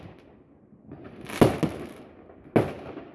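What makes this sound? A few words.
fireworks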